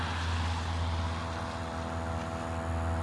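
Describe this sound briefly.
A motor running steadily with a low, even hum, with light wind on the microphone.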